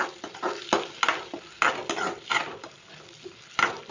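Metal spoon scraping round a metal kadai, stirring shallots, green chillies and curry leaves as they fry in hot oil. The strokes repeat about three times a second over a steady sizzle, with a short pause near the end.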